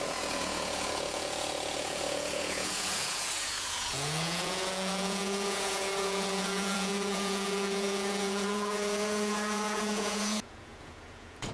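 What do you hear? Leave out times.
Power tool motors running.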